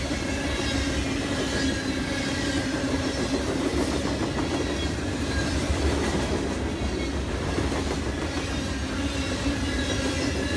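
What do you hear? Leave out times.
Freight train's cars rolling past at trackside: a steady, loud rumble of steel wheels on rail with clickety-clack over the joints.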